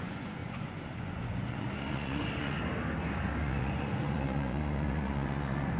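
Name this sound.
traffic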